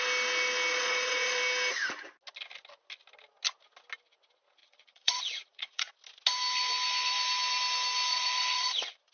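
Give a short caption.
Metal lathe running with a steady hum while a drill bit in its tailstock bores out the worn centre of a plastic shopping-cart wheel.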